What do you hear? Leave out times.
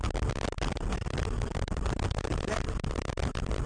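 Crystalyte 5303 hub motor whining as the e-bike accelerates hard.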